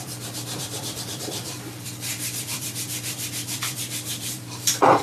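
Fingertips rubbing softened paper off a wooden block to uncover a Mod Podge reverse photo transfer: faint, quick, even strokes. A single sharp knock near the end.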